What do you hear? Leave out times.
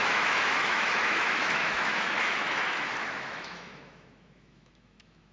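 Audience applauding, loud and steady.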